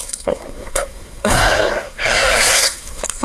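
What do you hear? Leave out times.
Close-miked eating: a person biting and chewing, with many irregular wet mouth clicks and smacks. The food includes soft, syrup-soaked rasgulla.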